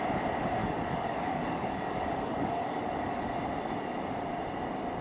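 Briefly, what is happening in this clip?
TRA push-pull Tze-Chiang express (E1000 series) running through an underground station without stopping.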